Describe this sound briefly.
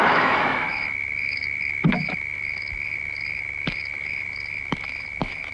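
Night ambience of crickets and frogs.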